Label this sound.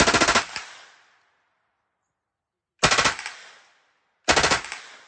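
submachine gun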